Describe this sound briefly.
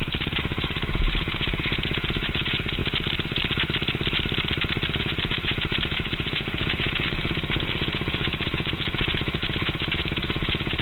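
Dirt bike engine idling steadily and faintly.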